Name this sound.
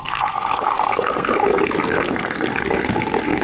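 tea pouring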